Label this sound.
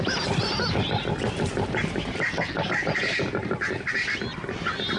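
warthog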